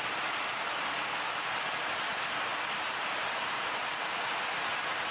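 Leisuwash S90 touchless car wash machine running: a steady rushing hiss that holds at one level throughout.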